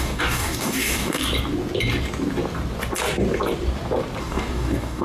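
Close-miked mouth sounds of eating a soft cream-filled puff pastry: wet chewing and lip-smacking, with irregular sharp clicks as the pastry is handled, one louder a little after three seconds in.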